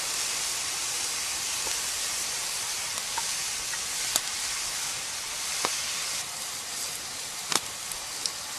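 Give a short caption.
Diced bacon sizzling in a frying pan over a campfire.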